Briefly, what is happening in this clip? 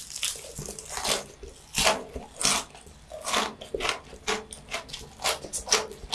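Close-miked eating sounds: wet chewing and mouth smacks on fried chicken and spicy rice cakes.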